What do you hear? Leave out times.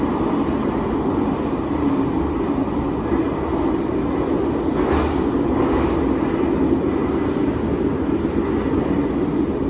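CAF-built Bucharest Metro train running through a tunnel, heard from inside the car: a steady rumble of wheels on rails.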